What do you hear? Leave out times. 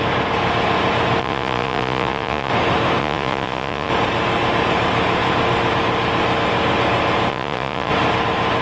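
Loud, steady machinery noise of a ship's engine room: an even mechanical din with a constant hum and a fixed whine over it.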